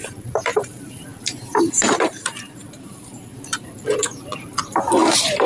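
Handling noise: scattered light clicks and taps at irregular intervals, with a short rustle about four and a half seconds in.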